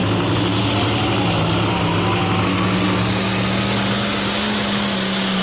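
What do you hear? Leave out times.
Limited Pro Stock pulling tractor's 466 cubic-inch diesel running hard under full load as it drags the sled. Its pitch sinks slowly as the sled bogs it down.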